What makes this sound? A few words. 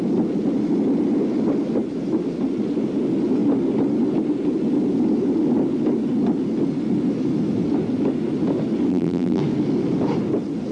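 train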